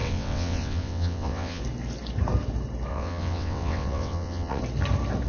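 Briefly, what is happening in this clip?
Cubes of pork belly adobo frying faintly in their own rendered fat in a non-stick pan, with a wooden spatula now and then stirring and scraping against the pan in small clicks; the pork is being fried on to render out its oil.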